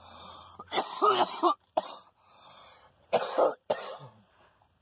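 A man's coughing fit after a hit of cannabis: about a second of breathy exhaling, then several bouts of harsh coughs, muffled into his sleeve.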